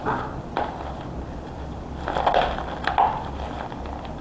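Plastic toy packaging being handled: a few sharp crackles and clicks, the loudest about two and a half and three seconds in.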